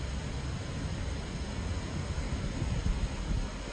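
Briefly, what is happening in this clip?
Heavy rain falling on a wet road and pavement, a steady hiss with a low rumble underneath.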